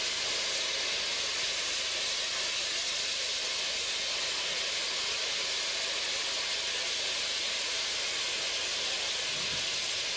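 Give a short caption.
Steam locomotive blowing off a steady, loud hiss of steam.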